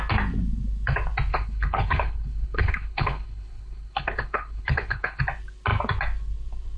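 Typing on a computer keyboard: faint, quick key clicks in several short runs with brief pauses between them.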